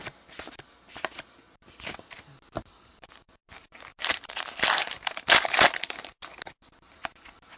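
Trading cards being flicked and slid one behind another in the hands, with short soft clicks every half second or so. Past the middle comes the loudest part, a card-pack wrapper being torn open and crinkled for a couple of seconds, before the card clicks resume.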